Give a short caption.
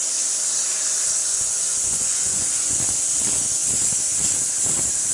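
Bosch AQT 45-14X electric pressure washer.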